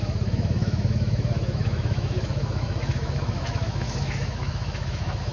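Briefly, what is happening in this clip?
Steady low engine rumble with a fast even pulse, like a motor vehicle idling, with a few faint short high clicks or chirps over it.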